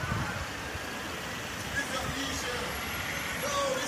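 Delivery van's engine and tyres as it pulls forward from the curb, a steady low rumble, with faint talking voices under it.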